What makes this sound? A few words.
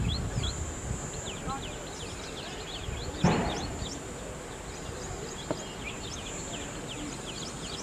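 bird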